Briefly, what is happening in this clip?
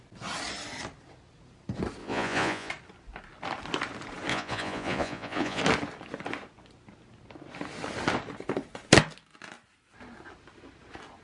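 Cardboard box and plastic food packaging handled and unpacked by hand: irregular bursts of rustling and crinkling.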